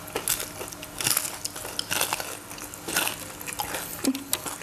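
Biting into and chewing spicy fried chicken, with irregular sharp crackles from the mouth.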